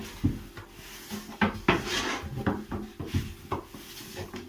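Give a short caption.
Long thin wooden rolling pin (oklava) rolling dough out on a round wooden board: irregular wooden knocks and clacks with rubbing as the pin rolls and turns over the board.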